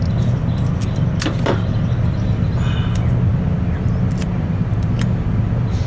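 Steady low background hum, with two sharp clicks close together about one and a half seconds in.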